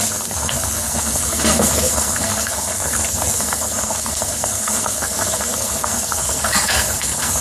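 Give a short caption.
Thick moong dal sambar simmering in a pan, many small bubbles popping and blipping. A few sharper short pops or knocks stand out.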